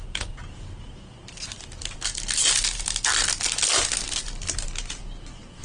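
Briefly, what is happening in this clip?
Chrome trading cards being handled: a few light clicks as cards are set down on a stack.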